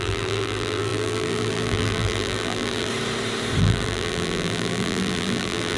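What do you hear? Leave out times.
Turbocharged diesel drag car with a vintage sedan body running on the line.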